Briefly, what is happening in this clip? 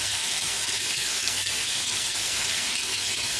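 Minced meat sizzling steadily in a hot frying pan.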